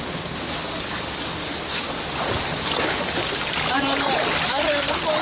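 River water running steadily over rocks, with voices talking over it in the second half.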